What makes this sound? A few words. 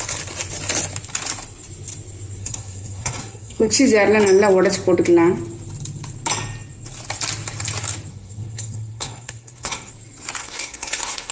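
biscuit wrapper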